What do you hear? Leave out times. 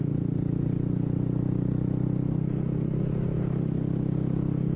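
Honda Grom's small single-cylinder engine running steadily while riding.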